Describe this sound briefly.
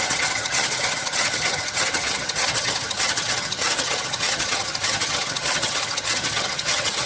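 Motor-driven carriage of a Brother knitting machine running across the needle bed, knitting rows.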